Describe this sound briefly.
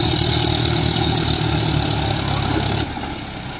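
John Deere tractor's diesel engine working as the tractor moves through loose sand.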